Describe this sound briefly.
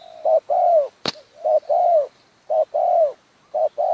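Spotted dove cooing.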